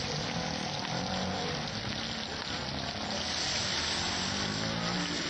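Masala-coated whole fish deep-frying in hot oil in a wide pan, a steady dense sizzle, with a low motor hum underneath.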